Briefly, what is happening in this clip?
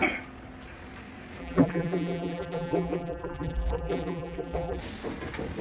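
Angle grinder with a stone-cutting disc cutting through the edge of a black granite slab.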